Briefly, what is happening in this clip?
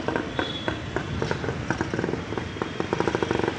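Motorcycle engine running on the move, its exhaust giving a rapid, even stream of pops, with street traffic around it.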